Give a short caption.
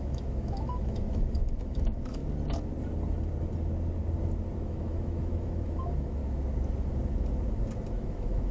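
SUV driving on wet pavement, heard from inside the cabin.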